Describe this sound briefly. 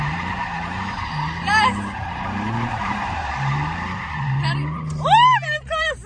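Nissan 350Z's V6 engine revving up and down while the car slides through a drift, with its tyres screeching steadily on the pavement, heard from inside the cabin.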